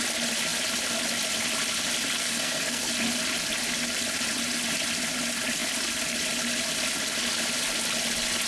This is the sound of an old tankless toilet, ca. 1945, with a flushometer mechanism being forced to cycle water for an extended period of time after flushing. Recorded with a Zoom H1N and it's internal microphones.